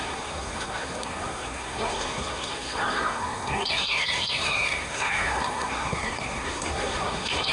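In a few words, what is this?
bird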